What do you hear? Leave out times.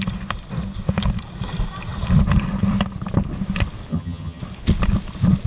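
Bare feet slapping and splashing on a wet floating water mat, with irregular knocks over a low rumble of water moving under the mat.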